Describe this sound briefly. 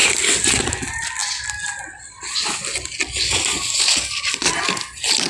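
Plastic tarpaulin crinkling and rustling in irregular bursts under a tabby kitten's paws as it plays and walks on it, with a rooster crowing in the background.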